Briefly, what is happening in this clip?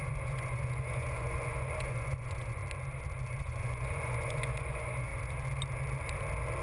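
Chase vehicle driving over wet beach sand: a steady low rumble of engine, tyres and wind that stays even throughout.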